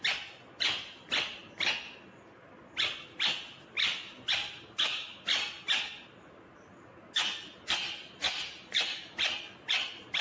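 Indian ringneck parakeet giving a run of short, high-pitched calls, about two a second, in three bouts with brief pauses between.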